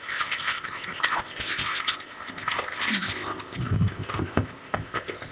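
Water splashing and trickling, with scattered light knocks and clicks.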